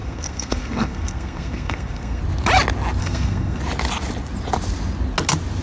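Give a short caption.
Zip on a padded fabric carry bag being drawn closed, amid rustling and handling knocks of the bag. A single sharp click stands out late on.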